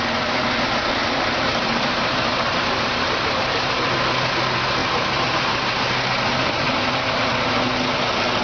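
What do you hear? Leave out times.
Large forklift's engine running steadily as it drives with a load on its forks.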